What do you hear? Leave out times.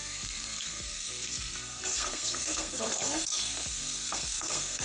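Tomato masala with chole spice sizzling in oil in a kadhai, with a steel spatula stirring and scraping the bottom of the pan.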